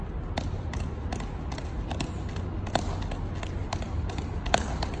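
Heavy 130 g Just Juggling juggling balls slapping into the hands during a five-ball shower, short sharp catches about two to three a second starting about half a second in, over a low steady rumble.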